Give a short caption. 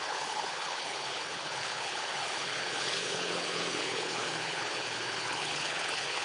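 Steady outdoor forest background noise with a thin high steady tone.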